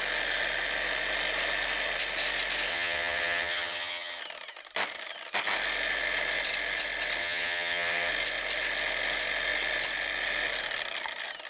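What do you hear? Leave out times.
Angle grinder fitted with a sandpaper backing pad, run in short passes to sand the bottom edge of a 3D-printed plastic part and take off the ridge that FDM printing leaves there.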